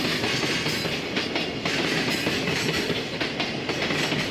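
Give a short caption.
Container flatcars of a JR Freight train rolling past, wheels clattering over rail joints in a steady clickety-clack with a rumble underneath.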